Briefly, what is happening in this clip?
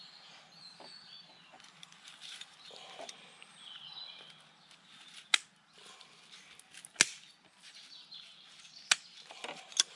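Pruning shears snipping through a Japanese maple's roots.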